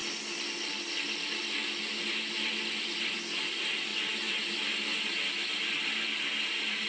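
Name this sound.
lathe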